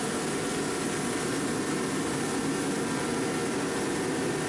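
Heating and drying equipment running in a loud, steady drone that does not change.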